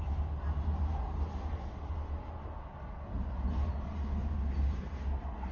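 Sheffield Supertram tram running along its track, heard from inside the passenger car: a steady low rumble of wheels on rail and running gear.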